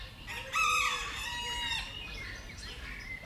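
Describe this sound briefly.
Forest birds chirping and calling, many short calls overlapping.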